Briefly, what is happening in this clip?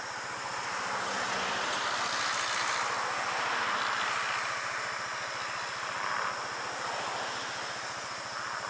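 A vehicle engine idling steadily.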